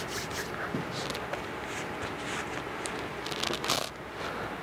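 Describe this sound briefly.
Soft cloth rustling and scraping with a scatter of light clicks and taps over a steady room hiss, as a priest's hands handle a white linen cloth and small items on the altar.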